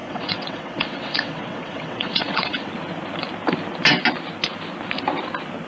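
Eating sounds: a spoon clicking and scraping against a frying pan, with chewing, and a sharper clink about three and a half seconds in.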